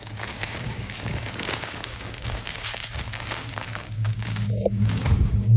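Crinkling of a plastic wrapper being fiddled with inside a jeans pocket, a steady crackle that grows louder near the end.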